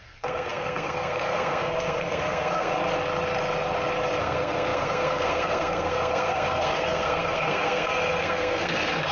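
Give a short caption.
Bench drill press running and drilling through a crimped copper cable connector held in a drill-press vise: a steady motor hum with cutting noise.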